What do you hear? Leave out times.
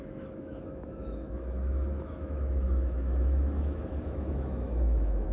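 Steady room hum carrying a constant mid-pitched tone.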